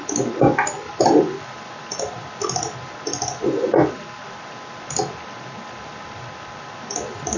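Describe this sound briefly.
Computer mouse clicking now and then, faint.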